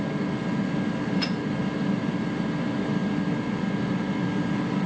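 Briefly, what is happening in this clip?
Steady drone of a hydraulic forging press running while a hot steel billet is squeezed between its dies.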